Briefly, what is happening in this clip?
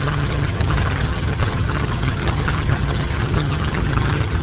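Heavy rain falling and pattering on hard surfaces, a steady crackling hiss, over a constant low mechanical hum.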